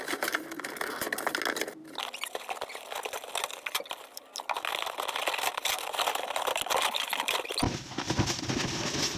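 Cardboard box and its packing being opened and handled by hand: dense rustling, scraping and crinkling, turning brighter and hissier near the end.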